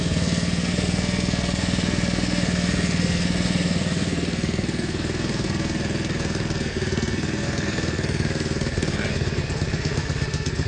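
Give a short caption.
A 152FMH 110 cc four-stroke single-cylinder quad engine with a PZ19 carburettor idles steadily on choke.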